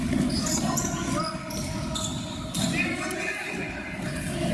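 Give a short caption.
Players' indistinct calls and shouts during an indoor futsal game, echoing in a large sports hall, with a few sharp thuds of the ball being kicked.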